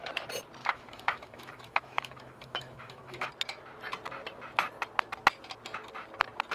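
Ratchet wrench clicking in short irregular runs as it turns the forcing screw of a bearing puller, drawing the pinion bearing onto a Ford 8.8 differential's pinion shaft.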